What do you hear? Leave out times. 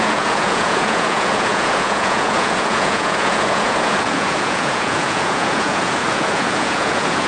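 Shallow rocky stream running over small cascades, a steady rush of water with no other sound.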